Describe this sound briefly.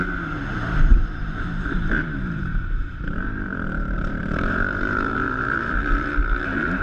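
Motocross bike engine revving hard and falling back over and over, its pitch sweeping up and down through acceleration and gear changes, heard from the rider's helmet camera with steady wind rush.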